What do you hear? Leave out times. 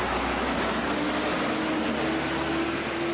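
Hyundai city bus pulling away from a stop.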